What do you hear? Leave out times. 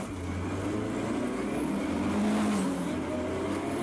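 Race car engine heard from inside the cabin, launching from a standstill and accelerating hard, loud throughout. The pitch climbs and drops back at each upshift, several times.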